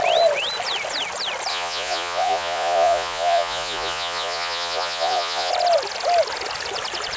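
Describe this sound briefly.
Stream water running steadily over rocks, with repeated short chirping calls and fast high trills from wildlife over it.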